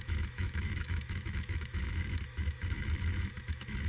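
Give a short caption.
Seagate Barracuda ES ST3250820NS 7200 rpm hard drive seeking at random: loud, rapid, dense clicking and chatter of the head actuator, an odd clicking that is normal for these drives.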